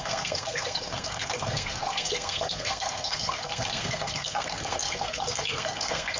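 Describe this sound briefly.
Running water trickling and splashing steadily.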